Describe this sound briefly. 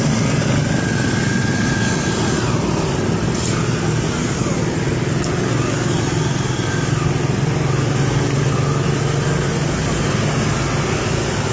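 Street traffic: motorcycle and car engines running steadily as vehicles pass through.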